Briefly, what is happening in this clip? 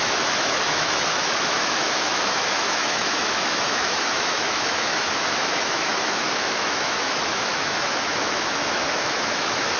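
Steady rush of water pouring down the walls of the 9/11 Memorial's reflecting-pool waterfalls into the pool.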